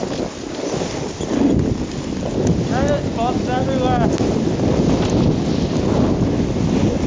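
Wind rushing over the microphone and skis hissing on snow during a downhill ski run. About two and a half seconds in, a high voice calls briefly in a run of short rising-and-falling notes, ending with a sharp click.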